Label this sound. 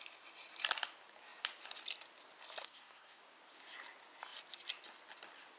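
toy train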